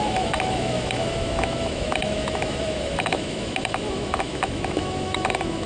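Bicycle riding over loose gravel and rock: a steady rolling crunch from the tyres, with the bike rattling in many sharp clicks and a few thin squeals that waver in pitch.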